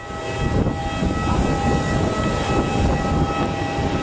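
Jet aircraft turbine noise on an airport apron: a steady whine of several held tones over a rumble.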